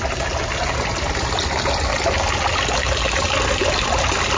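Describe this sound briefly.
Water trickling and splashing steadily into a round stone fountain basin, with many small droplet spatters.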